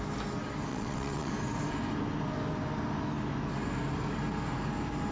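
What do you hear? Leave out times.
ASV RT-40 compact track loader's diesel engine running steadily under load, heard from inside the cab, with knocks and clatter as its bucket pries up and pushes broken concrete slabs.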